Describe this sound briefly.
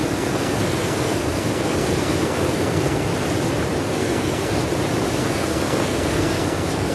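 Small waterfall pouring over boulders into a rock pool close by: a steady, even rush of falling water.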